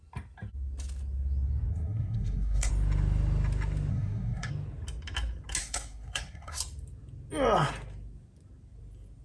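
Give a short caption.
Small parts and tools being handled on a workbench, giving scattered sharp clicks and taps.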